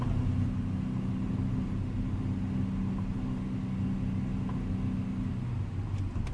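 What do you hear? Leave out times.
Car engine and road noise heard from inside the cabin while driving.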